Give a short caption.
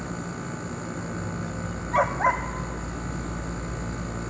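A dog barking a few times over a steady background hum: one bark.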